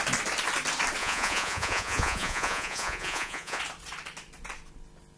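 Audience applauding, the clapping thinning out and stopping about four and a half seconds in.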